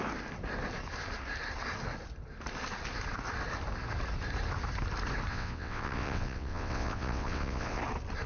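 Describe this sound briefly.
Mountain bike ridden down a rough enduro trail: wind rushing over the microphone, tyres on dirt and rock, and the bike rattling and knocking over bumps.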